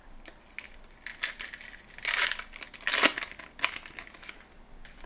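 A trading-card pack's wrapper crinkling as it is handled and torn open, with two louder tearing rustles about two and two and a half seconds in.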